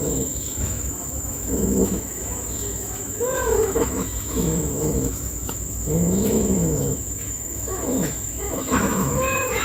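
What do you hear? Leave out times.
Domestic cats yowling.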